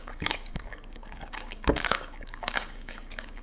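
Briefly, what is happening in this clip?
Doberman eating a raw meal from a plate: wet chewing and licking, with many sharp, irregular clicks of teeth and tongue against the plate.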